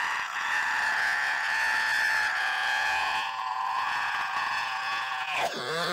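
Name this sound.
scream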